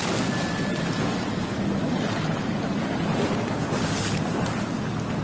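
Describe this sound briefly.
Choppy sea waves washing and splashing against a quay wall, with wind blowing.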